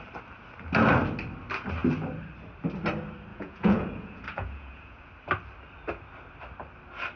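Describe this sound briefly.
Irregular clattering bangs and knocks from climbing into a stationary steel passenger coach: footsteps on its metal steps and vestibule floor, about a dozen in all.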